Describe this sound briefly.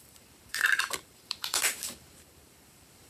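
Small plastic containers handled and prised open by hand: scattered sharp plastic clicks and taps.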